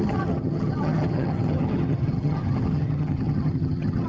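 Vehicle engines idling in slow traffic, a steady low hum, with faint voices in the first second or so.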